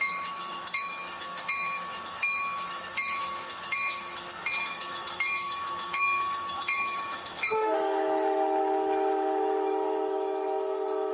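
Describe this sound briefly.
Coaster commuter train passing through a grade crossing.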